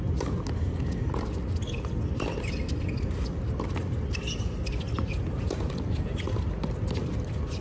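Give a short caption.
Rackets striking a tennis ball back and forth in a doubles rally.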